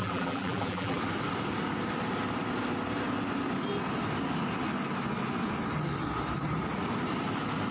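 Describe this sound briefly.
Diesel engines of heavy container-handling vehicles, a reach stacker and a flatbed truck, running close by. It is a loud, steady drone with a thin, steady whine over it.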